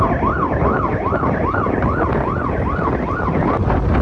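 A siren sounding a fast yelp, its pitch sweeping up and down about three times a second over a steady noisy background. It stops a little under four seconds in.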